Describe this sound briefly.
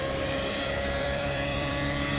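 Align T-Rex 700N nitro RC helicopter in flight, its engine and rotor giving a loud, steady high whine.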